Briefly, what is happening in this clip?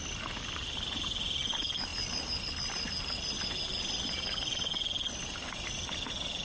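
Night insects such as crickets chirping in a steady repeating rhythm.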